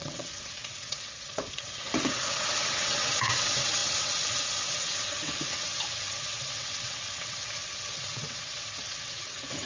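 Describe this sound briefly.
Butter and oil sizzling in a stainless steel pot with diced onion and halved mushrooms being added.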